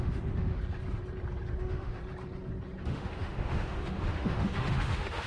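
Wind buffeting the microphone over water slapping against the outrigger boat, with a steady low hum. From about three seconds in, splashing grows louder as a hooked tuna thrashes at the surface beside the hull.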